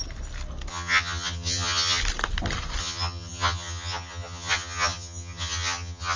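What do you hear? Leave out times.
Footsteps crunching on gravel at a slow, irregular walking pace, over a steady low rumble.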